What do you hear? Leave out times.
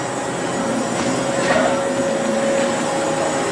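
Steady mechanical whir with a constant low hum from a chair-swing carousel's drive machinery as the ride turns, growing slightly louder.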